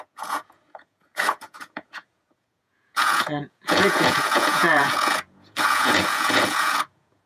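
Small electric motor of an OO-gauge model locomotive whirring in three short bursts that start and stop abruptly, after a few scraping clicks of a screwdriver against the chassis. It runs only while the screwdriver bridges the motor terminal and the armature, the sign of a fault in the motor's feed that the owner puts down to a dud motor.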